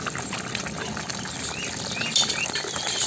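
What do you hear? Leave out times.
Thick fish curry bubbling at a steady boil in a clay pot while a ladle stirs it, with three sharp clicks spread through.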